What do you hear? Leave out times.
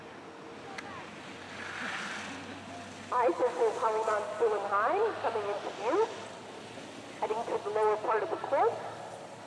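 Outdoor rush with wind on the microphone.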